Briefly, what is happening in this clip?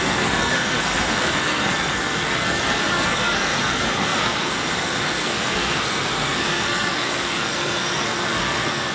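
Steady jet engine noise of a C-17 Globemaster III's four turbofans heard inside the cargo hold: an even, loud hiss with a few faint steady whines on top.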